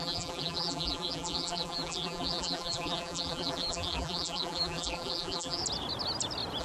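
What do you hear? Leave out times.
Eurasian skylark (Japanese subspecies, Alauda arvensis japonica) singing.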